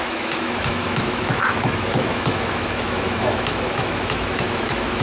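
Hand hammer striking red-hot steel on an anvil, about three blows a second with a pause of about a second midway, hand-forging the tip of a knife blade. A steady low hum runs underneath.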